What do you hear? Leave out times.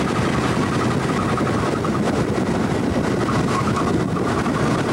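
1931 American LaFrance fire engine running steadily while driving along a road, its engine mixed with wind and road noise, as heard from aboard the open-cockpit truck.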